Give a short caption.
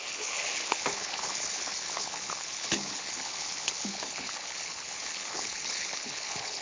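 Lamb shanks and tomatoes sizzling in a cast-iron kazan, a steady hiss.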